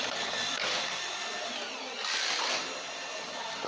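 Plastic gear mechanism of a Tomica toy parking tower running as its hand crank is turned, a steady mechanical whirring, with a louder rush of noise about two seconds in.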